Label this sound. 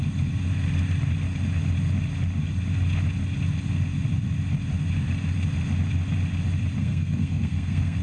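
outboard motor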